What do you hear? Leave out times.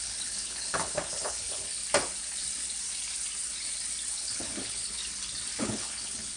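Beef short ribs sizzling steadily as they brown in a skillet.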